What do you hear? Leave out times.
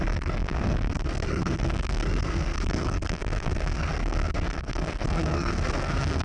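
Motorcycle cruising at steady highway speed, a loud, unbroken drone of engine with wind and road noise.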